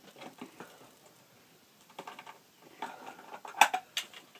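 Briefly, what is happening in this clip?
Scattered small clicks and taps from a stiff wire being worked into the screw terminal of a solar charge controller.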